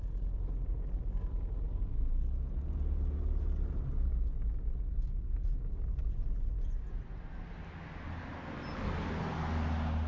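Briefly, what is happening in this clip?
A car driving, its engine and tyres making a steady low rumble with scattered knocks and rattles.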